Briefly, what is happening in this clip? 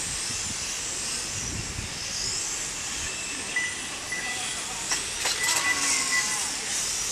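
1/12-scale electric RC cars racing, their motors giving a high whine that rises and falls as they accelerate and pass.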